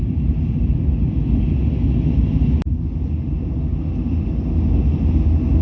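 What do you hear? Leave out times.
Shinkansen bullet train running at speed, heard from inside the passenger cabin: a steady low rumble with a faint high whine.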